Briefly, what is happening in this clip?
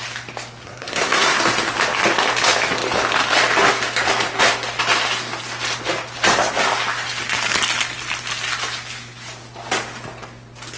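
Thin phone book pages being crumpled and crushed by hand: dense, crackly paper crinkling in long stretches, broken by short pauses.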